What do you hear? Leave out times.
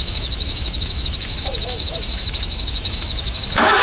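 An engine being cranked over and over without catching.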